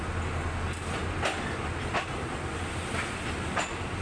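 Passenger train of State Railway of Thailand coaches rolling slowly past on the next track: a steady low rumble with several sharp clanks from the wheels over the rail joints.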